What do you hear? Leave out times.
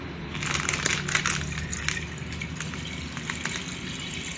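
Milk pouring from a plastic milk pouch into a steel pot, trickling in a thin stream because the pouch was only torn open a little.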